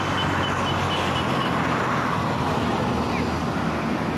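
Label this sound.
traffic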